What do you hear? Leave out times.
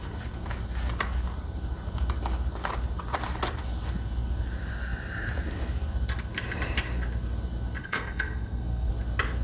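Small, irregular metallic clicks and ticks of a thin lock pick and tension wrench working the pins of a Medeco lock cylinder.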